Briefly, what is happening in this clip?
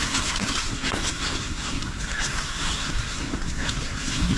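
Bicycle tyres rolling over a trail thick with dry fallen leaves, a continuous crunching crackle of many small ticks.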